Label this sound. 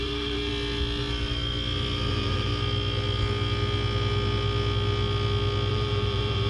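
freezer compressor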